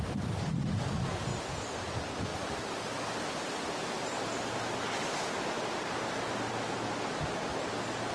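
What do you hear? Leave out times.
Outdoor woodland ambience: a steady hiss of breeze and rustling leaves.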